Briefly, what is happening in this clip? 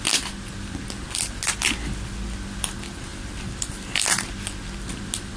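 Plastic sleeves of a trading-card binder crinkling as a hand handles and turns the pages: about half a dozen short rustles.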